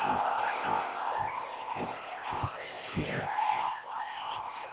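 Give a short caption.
Rugby crowd shouting and cheering, many voices overlapping and swelling as play moves wide.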